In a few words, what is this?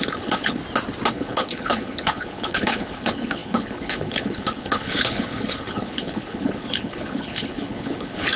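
chewing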